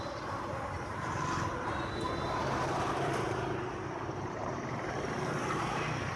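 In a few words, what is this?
motor scooter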